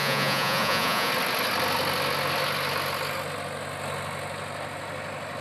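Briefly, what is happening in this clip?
JCB backhoe loader's diesel engine running steadily as the machine works its backhoe arm, with a few light knocks.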